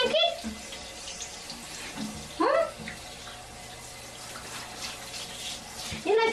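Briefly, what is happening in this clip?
Water spraying steadily from a handheld shower head onto a cat and the tiled floor, with the wet cat meowing several times.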